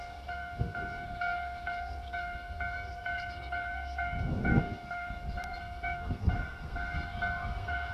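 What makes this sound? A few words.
train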